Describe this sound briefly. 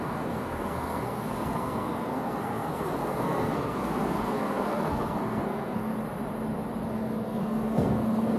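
Steady low rumble of vehicles and road traffic.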